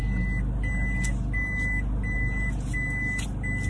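A car's warning beeper sounding a steady single high tone, about one and a half beeps a second, over the low hum of the engine and road heard inside the cabin.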